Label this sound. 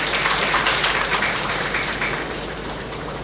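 applause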